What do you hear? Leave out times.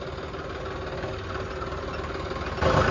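A John Deere tractor's diesel engine running under way, heard from the driver's seat, its level slowly rising.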